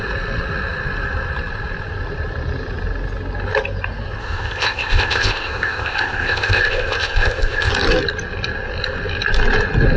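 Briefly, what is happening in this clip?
Bicycle being ridden, with a steady rumble and whine under a run of rattles and knocks from the bike over bumps.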